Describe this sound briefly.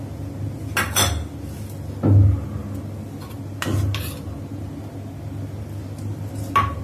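Kitchen dishes and a spoon clinking.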